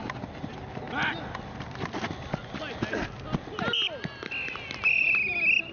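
Shouting voices from players and the sideline, then a referee's whistle blown once, a piercing warbling blast of about a second, shortly before the end.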